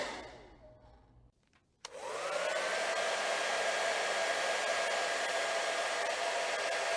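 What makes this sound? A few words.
hair dryer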